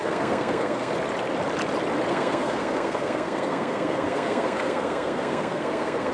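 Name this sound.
river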